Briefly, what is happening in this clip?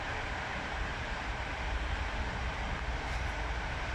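Steady rumble of an Intercity passenger train running along the track, heard from inside the carriage.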